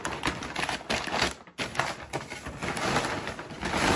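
Brown wrapping paper crinkling and rustling as it is pulled off a dish and crumpled by hand, a dense crackle that stops briefly just under two seconds in and is loudest near the end.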